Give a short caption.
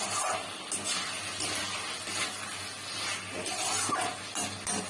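Metal spatula stirring and scraping in an aluminium kadai, tossing paneer cubes and vegetables in a sizzling sauce, with irregular knocks of the spatula against the pan.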